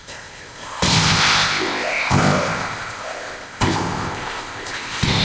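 A volleyball being struck during a rally: about five sharp slaps of hands and forearms on the ball, roughly a second apart, each with a short echo in the hall.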